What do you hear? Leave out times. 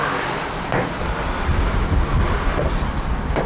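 Hands working and pressing filled dough on a floured steel worktable.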